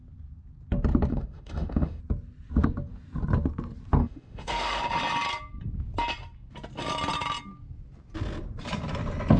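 Wheel being refitted to a car's hub: metal clinks and knocks of the wheel and lug nuts going on. About halfway through, and twice more near the end, a power tool runs in harsh bursts of about a second each with a steady whine, running the lug nuts down.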